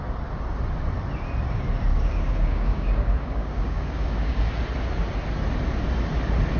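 Steady rumble of traffic on the overpass, a continuous noisy drone with a strong low end.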